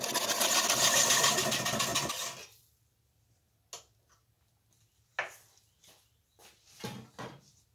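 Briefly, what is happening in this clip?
Hand hacksaw cutting through a metal pipe nipple: steady back-and-forth rasping strokes.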